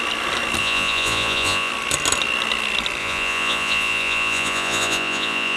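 Electric hand mixer running, its beaters creaming softened butter: a faint steady motor whine with scattered light clicks from the beaters.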